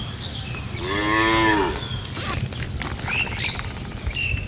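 A cow moos once, a single call about a second long that rises and falls in pitch, starting about half a second in.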